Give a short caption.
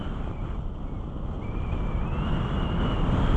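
Airflow rushing over an onboard camera on a Musger MG12a model glider in flight.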